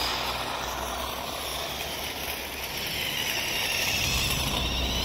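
Electric motor whine of a BuWizz-powered Lego RC motorcycle driving on asphalt, its pitch rising and falling as it speeds up and slows. A low rumble joins about halfway through and the sound grows a little louder toward the end.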